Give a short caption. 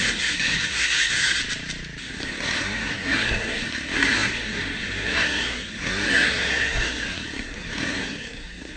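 Enduro dirt bike engine revving up and down over and over as the bike is ridden along a rutted snowy trail, with scattered sharp knocks and clatter as it goes over bumps.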